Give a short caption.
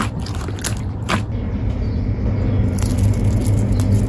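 Jelly slime squished and pressed by hand, giving quick sticky clicks and pops.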